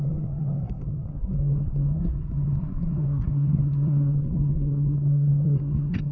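Steady drone of a car cruising at highway speed, heard from inside the cab: engine and road noise with a constant low hum. A quick run of clicks and knocks comes near the end.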